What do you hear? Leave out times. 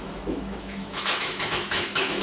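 Plastic shrink-wrap on a cardboard appliance box crinkling and rustling in repeated bursts as it is cut with scissors and pulled loose.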